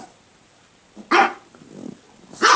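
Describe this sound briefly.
Small dogs barking during play-fighting: about a dozen short, sharp barks at irregular intervals, a few of them lower and weaker.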